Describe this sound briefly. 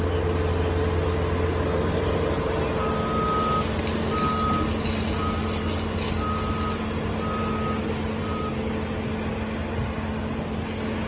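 A Cat hydraulic excavator's diesel engine running steadily as it tears down a wooden building.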